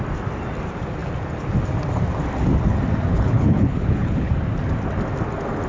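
Wind buffeting the microphone outdoors: a loud, rough rumble that swells and eases, with a few faint ticks on top.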